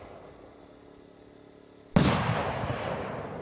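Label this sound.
firework shell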